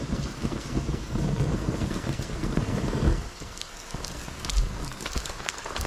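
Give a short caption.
Heavy rain falling on an umbrella overhead, with many close, sharp drop hits.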